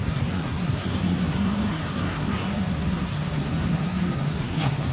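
Pondside ambience: a steady low rumble with a thin steady high whine over it, and a few faint, short bird chirps.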